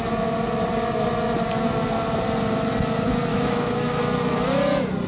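DJI Mini 4 Pro drone's propellers whining steadily as it flies. About four and a half seconds in, the pitch dips and comes back up as the motors change speed. A single click about two and a half seconds in.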